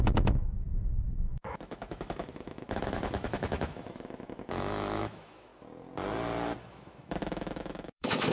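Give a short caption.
Machine-gun fire: long bursts of rapid shots running together, broken by short pauses and abrupt cuts.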